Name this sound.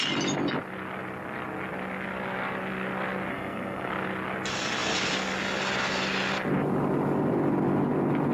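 airplane engine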